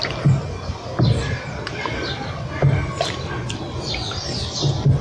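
Wooden stick stirring soapy liquid in a large plastic basin, with a few soft knocks as it strikes the side of the basin. Birds chirp faintly in the background.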